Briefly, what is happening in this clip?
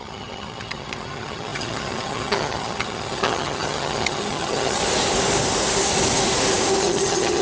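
Keihan 8000 series electric train pulling into the station. Its running noise grows louder as it nears, under a steady motor whine that sinks slowly in pitch as it slows.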